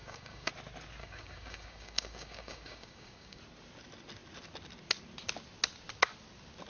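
Crisp roasted crocodile skin cracking and crunching as it is cut with a knife and pulled apart by hand: a scatter of sharp, irregular cracks, with a loud cluster about five to six seconds in.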